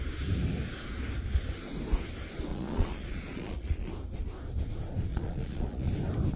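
Close-up soft rubbing and scratching of a thin hand-held tool worked over a small object, in uneven strokes, with a couple of light taps about two and a half seconds in.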